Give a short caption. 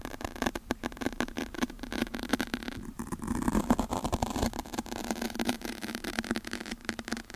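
Long fingernails scratching and rubbing on a foam microphone windscreen right at the microphone, a dense crackling scratch.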